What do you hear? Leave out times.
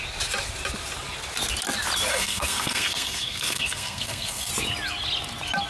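Steel serving spoons scraping and clinking against large metal pots while rice and fish curry are ladled into styrofoam takeaway boxes, with the light knocks of the boxes being handled and closed. The scattered clicks and scrapes come at irregular intervals.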